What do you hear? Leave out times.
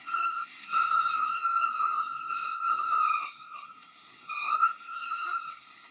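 Heavy goods truck running on a rough dirt road.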